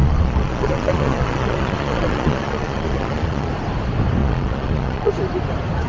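Beach ambience: a steady rumble of wind on the microphone, with faint scattered voices of people in the distance.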